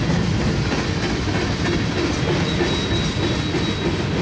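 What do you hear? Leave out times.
Freight train cars rolling steadily past: a continuous, even rumble of steel wheels on the rails that does not let up.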